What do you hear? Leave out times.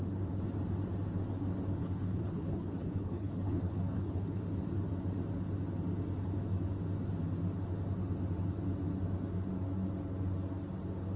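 Swearingen Metroliner's Garrett TPE331 turboprop engines running at low power while the aircraft taxis, heard from inside the cabin: a steady drone with a propeller hum.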